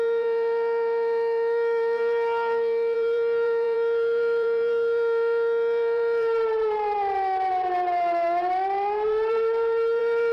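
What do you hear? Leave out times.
Outdoor tornado warning siren sounding loudly, warning that a tornado or funnel cloud has been spotted nearby. It holds one steady pitch.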